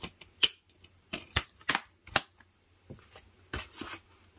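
Irregular sharp clicks and clacks of a hard plastic multi-disc DVD case: discs snapped onto their stacked hubs and the case handled and shut.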